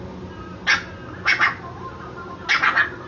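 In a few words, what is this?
animal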